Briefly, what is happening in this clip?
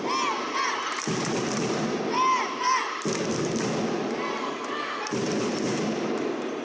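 Futsal being played on a wooden sports-hall floor.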